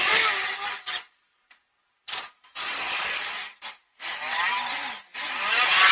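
Masking tape being pulled off the roll, about four long pulls of a second or so each with short gaps between, each a noisy tearing sound with a faint wavering squeal.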